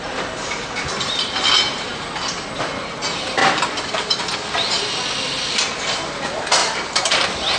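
Car assembly-line noise: scattered metal clinks and tool clicks over a steady factory background, with two short rising power-tool whines, one about five seconds in and one near the end.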